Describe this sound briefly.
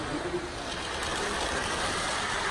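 Model train rolling along the track close by.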